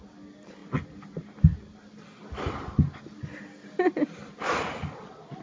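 Puppy snuffling and huffing up close, with two breathy swells and a short squeaky burst just after the middle, amid soft thumps on the carpet.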